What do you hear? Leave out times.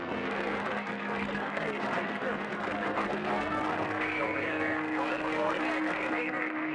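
CB radio receiving long-distance skip on channel 28: weak, garbled voices of several stations over static, with steady low whistle tones underneath.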